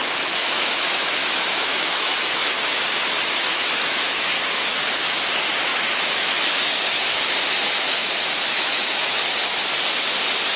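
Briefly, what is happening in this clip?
Waterfalls pouring down a rock face and over a stone ledge: a loud, steady rush of falling water.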